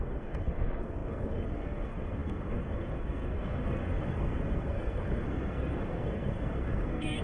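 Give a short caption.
Steady wind and road rumble with the motorcycle running, heard through a handlebar-mounted phone's microphone while riding through town.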